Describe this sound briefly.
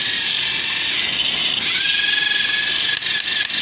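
Small electric motor in a ride-on toy car's white plastic gearbox running.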